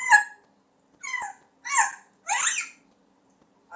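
African grey parrot giving four short, high-pitched calls in quick succession, the last one longer and rougher.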